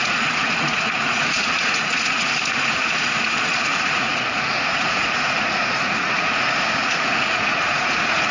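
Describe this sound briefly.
Steady rush of wind and tyre-on-dirt rumble from a mountain bike descending a forest trail at about 33 km/h, heard through the action camera's case, with scattered small knocks and rattles from the bike.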